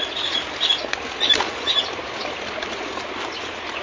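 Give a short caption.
A knife blade scraping along a thin cane strip in two fast, chattering runs of clicks.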